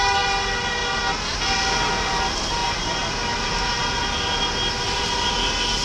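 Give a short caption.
Car horns honking in long, overlapping held tones, several at once.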